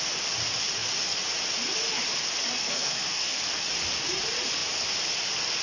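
Heavy rain pouring steadily onto trees and foliage: an even, unbroken hiss.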